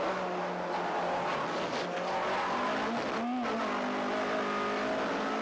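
Ford Fiesta 1.4 Zetec race car's four-cylinder engine running hard at racing speed, heard from inside the cockpit. The engine note drops about half a second in and climbs again, then breaks briefly with a short blip just before three and a half seconds in, a gear change, and holds steady after it.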